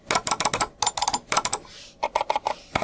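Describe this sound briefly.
Mouse buttons clicked repeatedly close to the microphone. The Logitech MX Master 3S gives muted, quiet clicks.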